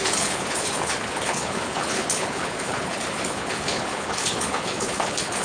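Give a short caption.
Steady rain patter: an even hiss with many scattered sharp drop ticks at irregular moments.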